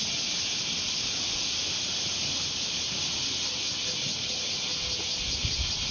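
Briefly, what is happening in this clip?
Summer cicada chorus: a steady, high-pitched hiss with a fast pulsing beat.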